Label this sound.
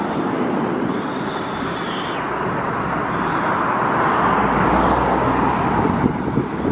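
outdoor ambience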